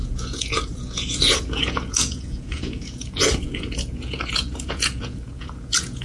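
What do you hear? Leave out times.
A person eating fried chicken wings: chewing with irregular crisp crunches and mouth clicks, several louder crunches scattered through.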